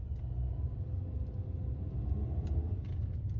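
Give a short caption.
Maruti Alto 800's three-cylinder petrol engine and road noise heard from inside the cabin while cruising: a steady low rumble with occasional light clicks and rattles.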